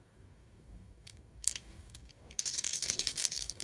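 A handful of dice clattering as they are rolled: a few sharp clicks, then a dense rattle for over a second near the end.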